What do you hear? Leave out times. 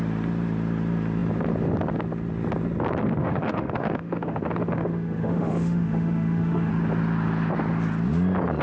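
Honda CBR600RR inline-four engine running under way.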